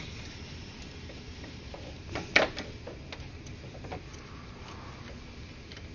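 A few light metallic clicks and ticks from a refrigerant hose being fitted to a brass AC manifold gauge set, the loudest a little over two seconds in, over a steady low hum.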